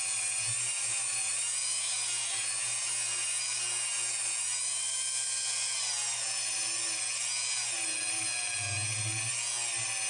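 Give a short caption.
Handheld rotary tool with a felt buffing wheel running at high speed, a steady high whine that bends down in pitch and recovers several times as the spinning wheel is worked into green polishing compound and against a slipjoint knife's bolster.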